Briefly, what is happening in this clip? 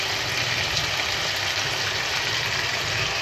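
Spiced gravy simmering with a steady hiss in a kadai as crumbled boiled potatoes go in, over a steady low hum.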